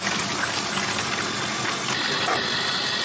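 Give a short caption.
Tap water running steadily onto a head of iceberg lettuce, with the wet leaves being handled and pulled apart under the stream; a few short crackles of handling stand out.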